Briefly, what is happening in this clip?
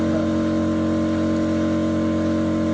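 Thermocol plate making machine running with a steady hum of several fixed tones.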